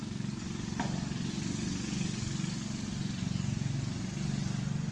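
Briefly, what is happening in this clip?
Steady low drone of an engine running.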